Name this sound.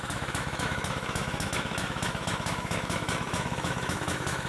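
stationary engine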